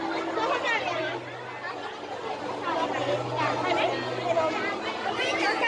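Chatter of several people talking over one another, with a faint steady low hum in the middle.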